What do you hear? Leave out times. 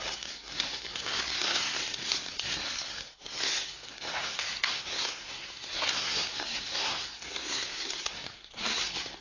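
A plastic packaging bag being crinkled and crumpled by hand as it is unwrapped.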